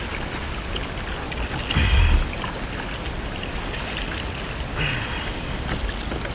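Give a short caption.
Sea water sloshing and splashing against a plastic sit-on-top kayak, with a low rumble throughout and a few louder splashes and knocks.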